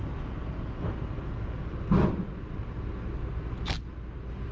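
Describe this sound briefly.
Hand work on metal HVAC parts: irregular sharp clicks, knocks and scrapes as screws and drain-line fittings are handled and tightened, over a steady low hum.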